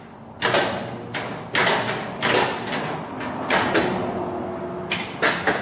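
Irregular metallic clanks, knocks and scraping from a crucible-lifting rig and its hoist as a crucible is lowered into an induction furnace.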